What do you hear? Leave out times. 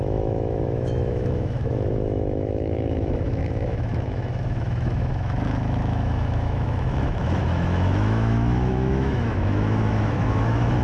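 Yamaha Raptor 700 quad's single-cylinder four-stroke engine running under way, its pitch rising and falling over and over as the throttle opens and closes and it shifts gears.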